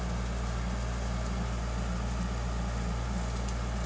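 Steady low hum, unchanging throughout, with a few faint light ticks.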